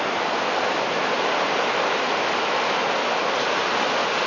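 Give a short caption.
Sea surf: small waves breaking and washing up a flat sandy beach, a steady rush of water whose hiss swells briefly a few times as a wave runs in.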